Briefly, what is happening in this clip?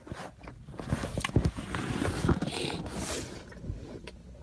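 Handling noise from a phone being moved and set in place: a string of rubbing, scraping and knocks on the microphone.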